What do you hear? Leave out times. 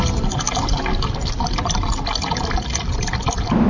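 Water running and splashing, like a tap or a spring spout.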